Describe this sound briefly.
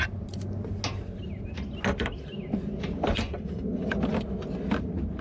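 Hands working a car's plastic headlight housing and the parts around it.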